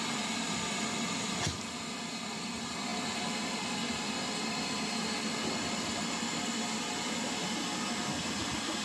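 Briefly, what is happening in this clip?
Steam locomotive 7827, a GWR Manor-class 4-6-0, drawing into the platform, its sound slowly growing.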